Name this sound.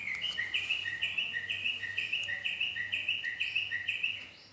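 bird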